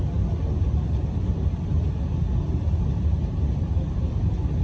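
Steady low rumble of wind buffeting the phone's microphone outdoors, with no distinct events.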